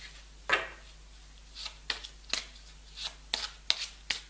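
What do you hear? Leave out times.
Deck of reading cards being shuffled and handled: about ten sharp card snaps and flicks.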